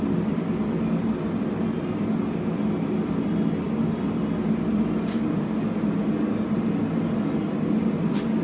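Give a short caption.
Steady mechanical hum throughout, with a few single sharp metal knocks from tools on a tractor's clutch and flywheel.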